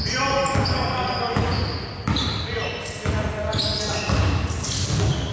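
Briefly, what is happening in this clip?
A basketball bouncing on a hardwood court in a large indoor hall.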